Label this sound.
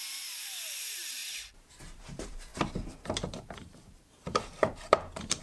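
drill press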